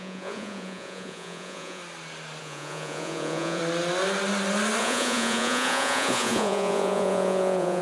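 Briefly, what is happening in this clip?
Citroën Saxo race car's engine revving hard through a cone slalom. Its pitch climbs and drops again and again as the driver accelerates and lifts between the gates.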